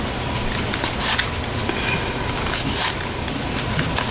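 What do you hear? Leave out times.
Tarot cards being slid and flicked from hand to hand while a deck is leafed through: short, irregular clicks of card against card over a steady background hum.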